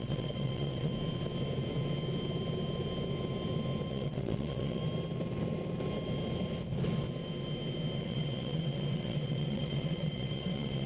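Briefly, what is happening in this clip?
Light helicopter's engine and rotor noise heard from inside the cockpit: a loud, steady drone with a constant high whine over it.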